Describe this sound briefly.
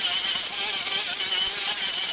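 Angle grinder with an abrasive disc running against a carved wooden panel, sanding the relief.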